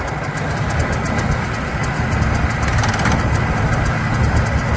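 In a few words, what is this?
ATV engine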